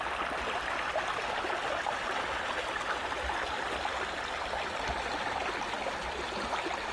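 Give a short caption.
Shallow stream running over rocks, a steady rushing and babbling of water, with a few faint low knocks now and then.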